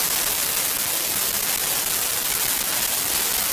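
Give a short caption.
Loud, steady hiss like static or white noise, unchanging throughout, with no other sound on top.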